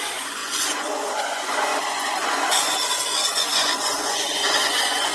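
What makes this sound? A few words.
power saw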